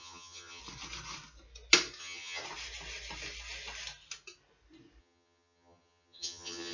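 Dish sponge scrubbing a drinking glass by hand at a kitchen sink, a rough steady rubbing with one sharp knock about one and a half seconds in. The scrubbing stops for about two seconds, then starts again near the end.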